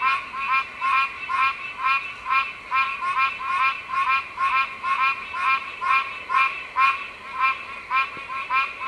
features threatened frog species, the pine barrens tree frog, and the short call of a barred owl
Port Norris, NJ, USA, 29 April 2017, 21:15